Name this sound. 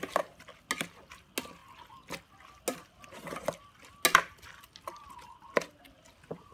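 spoon and pot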